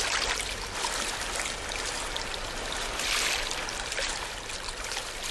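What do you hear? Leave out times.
Gentle surf washing up a sandy beach.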